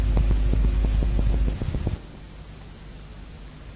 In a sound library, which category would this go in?
Sound effects > Other